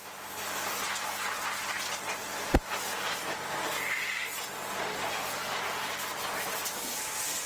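Portable electric car pressure washer running, its water jet spraying against a car tyre and wheel: a steady hiss of spray over the motor's hum. A single sharp click about two and a half seconds in.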